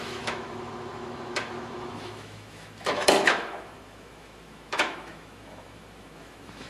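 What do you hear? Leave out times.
Sheet-metal car body and a black trim piece being handled and pushed into place by hand, giving scattered clicks and three bursts of clattering and scraping.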